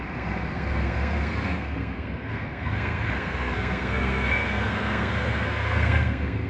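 Road traffic: a low vehicle rumble that swells about half a second in and fades near the end, with a faint high whine in the middle and a brief sharper noise near the end.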